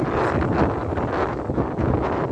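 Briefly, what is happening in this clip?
Wind buffeting the microphone: loud, uneven noise.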